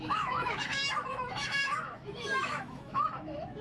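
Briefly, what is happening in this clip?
Several young children playing, chattering and shrieking in high-pitched voices that rise and fall, with hardly a break.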